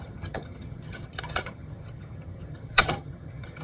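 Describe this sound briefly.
Irregular small clicks and knocks of a drive and its cable being pushed and worked into the metal drive cage of a Power Mac G4 tower.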